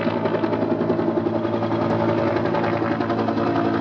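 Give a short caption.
Japan Ground Self-Defense Force UH-1J helicopter flying overhead, its rotor and turbine engine making a steady, continuous sound.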